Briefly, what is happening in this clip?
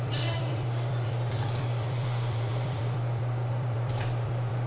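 A few scattered clicks of a computer mouse, some in quick pairs, over a steady low electrical hum.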